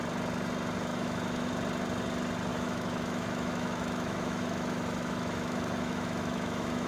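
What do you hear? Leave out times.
Film projector running: a steady mechanical drone with fixed low tones, unchanging throughout.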